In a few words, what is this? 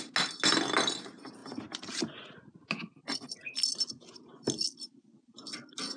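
ball toy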